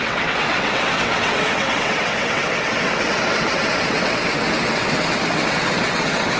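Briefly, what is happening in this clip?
Steam locomotive approaching unseen.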